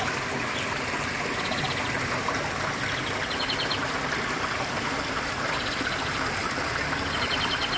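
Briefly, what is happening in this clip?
Water running down a rock-lined garden stream into a pond.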